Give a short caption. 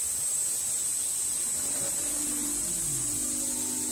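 CNC-converted Precision Matthews PM-30MV milling machine cutting an optic pocket into a steel pistol slide with an end mill, under a steady high-pitched whine.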